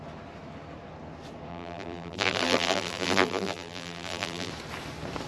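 Plastic trash bags and rubbish crinkling and rustling as they are shoved aside in a dumpster, loudest for about a second and a half near the middle, with a few lighter rustles and clicks after. A steady low hum runs underneath.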